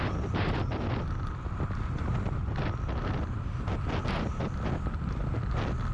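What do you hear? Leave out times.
Heavy wind buffeting on the camera microphone of a road bike ridden at about 30 mph.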